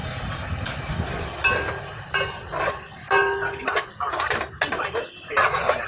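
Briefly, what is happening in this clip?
A metal utensil scraping and clinking against a plate and the rim of a pot as cooked vegetables are served, with many short sharp clicks, some of them ringing briefly.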